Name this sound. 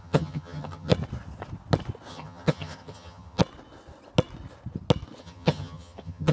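basketball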